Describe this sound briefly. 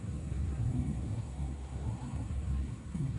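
A steady low rumble.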